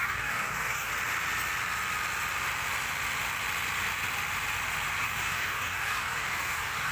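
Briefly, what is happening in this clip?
Diesel engines of several farm tractors, Ford among them, running steadily under heavy load as they pull a huge loaded trailer together in tandem.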